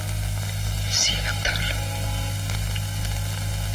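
Steady low hum and hiss of an old film soundtrack, with a faint brief sound about a second in.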